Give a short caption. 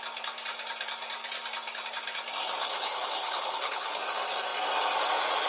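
A PRC QX-4 1/18 mini RC rock crawler crawling under throttle: a continuous, tinny, rattling run from its small geared brushed motor and drivetrain, mixed with the simulated V8 engine note from its onboard sound unit.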